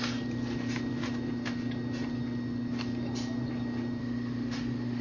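A steady low electrical hum from a running appliance or motor, with a few faint clicks and chewing sounds as someone eats from a plate with a fork.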